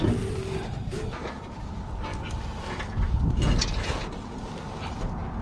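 A wrench on the crankshaft pulley of a 779-cubic-inch Waukesha straight-six making a few clicks and knocks as the engine is turned over by hand, over a steady low rumble. The engine turns: it is not seized.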